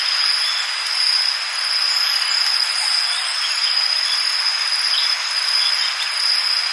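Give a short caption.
Night insect chorus of crickets: one steady high-pitched trill that never breaks, over a dense hiss of many more insects, with a few faint short chirps scattered through it.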